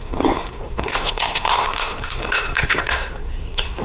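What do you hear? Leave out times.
Close-miked crunching of crisp pani puri shells.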